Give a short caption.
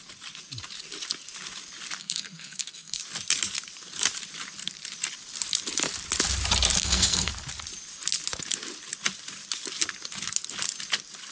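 Dry leaves and twigs being crumpled, torn and snapped by hand to make a smoke bundle, giving scattered crackles and sharp snaps.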